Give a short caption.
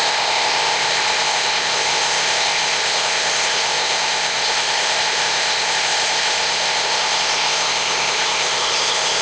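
Sliding miter saw with its blade running, making a shallow cut into half-inch aluminum plate: a loud, steady motor whine mixed with the blade cutting the metal.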